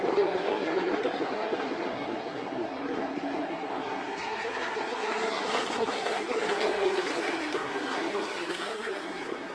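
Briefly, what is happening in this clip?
A pack of late model stock cars' V8 engines running together around a short oval.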